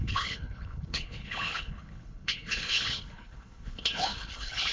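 Sunflower oil being poured from a bottle into a hot kazan, in irregular glugs and splashes, with wind buffeting the microphone as a low rumble.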